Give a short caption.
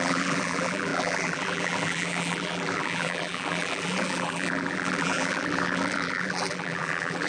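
Several motocross bikes racing round a dirt track, their engines revving and wavering up and down in pitch as they accelerate and back off, blending into one continuous drone.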